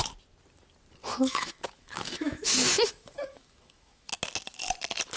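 Raw cucumber being bitten and chewed close to an earphone microphone: a quick run of crisp crunching clicks starting about four seconds in. Earlier there are a few scattered short sounds and one brief noisy burst.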